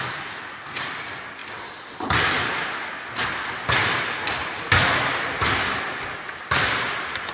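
A basketball thudding on a wooden gym floor, with about nine sharp, irregular impacts, each ringing on in the echo of a large hall.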